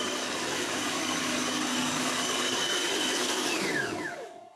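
Moulinex food processor running at full speed, chopping vegetables with a steady motor whine. It is switched off about four seconds in, and its pitch falls as the motor spins down to a stop.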